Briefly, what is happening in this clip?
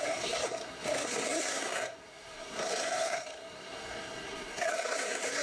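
Wood lathe spinning an ambrosia maple ring blank on a mandrel while a parting tool cuts into it.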